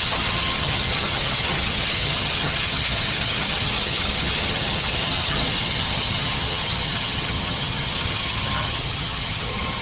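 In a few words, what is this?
steam locomotive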